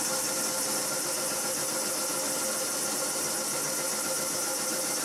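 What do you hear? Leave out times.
Milling machine running steadily with a freshly sharpened end mill face-cutting aluminium 1 mm deep.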